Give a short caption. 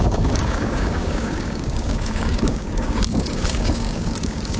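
Scott Ransom 910 full-suspension mountain bike descending a dirt trail: tyres rolling over the ground, with the chain and frame rattling in many small clicks and knocks over bumps, and wind buffeting the action camera's microphone in a steady low rumble.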